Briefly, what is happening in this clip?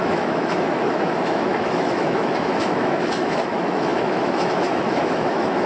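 Steady rumbling cabin noise of an airliner, with faint clicks and rattles scattered through it.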